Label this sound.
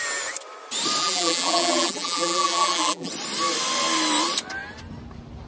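drill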